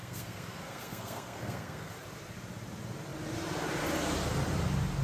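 A motor vehicle passing by, its low engine hum growing louder through the second half and loudest near the end.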